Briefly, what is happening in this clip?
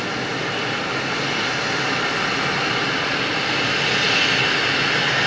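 A steady noise slowly grows louder, coming from the video's soundtrack through the tablet's speakers.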